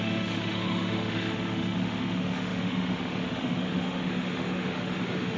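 Steady low machine hum with a constant drone and an even hiss behind it.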